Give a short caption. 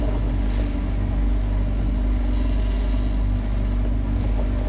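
Outboard motor running steadily, a constant low hum.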